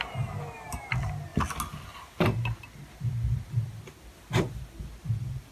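Miele canister vacuum cleaner winding down after being switched off, its motor's falling whine fading over the first two seconds. Scattered knocks and clicks follow, the loudest about two and a half seconds in and another near the end, as the metal wand and hose are handled and laid on the carpet.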